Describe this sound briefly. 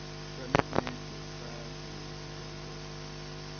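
Steady electrical mains hum with its overtones.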